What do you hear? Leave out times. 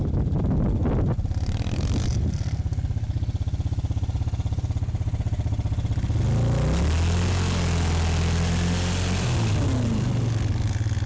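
Adly 320 Taifun quad's engine revving hard while its rear wheels spin and dig into sand.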